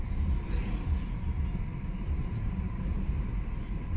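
Road and drivetrain noise inside the cabin of a BMW 318i (F30) cruising at about 100 km/h: a steady low rumble, with a brief hiss a little under a second in.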